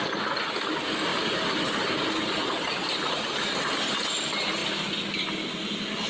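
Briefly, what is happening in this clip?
SANY excavator's diesel engine running steadily under hydraulic load.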